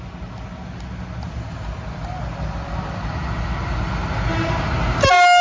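A large tractor's diesel engine rumbling as it approaches and passes close, growing steadily louder. Near the end a loud horn blast cuts in, then drops to a lower note.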